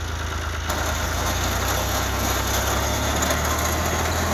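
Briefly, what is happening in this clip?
Tractor diesel engine running steadily while it drives a mounted reaper cutting standing wheat.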